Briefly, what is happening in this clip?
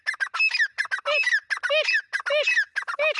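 Grey francolins calling: a fast, unbroken run of loud, harsh repeated notes from more than one bird overlapping.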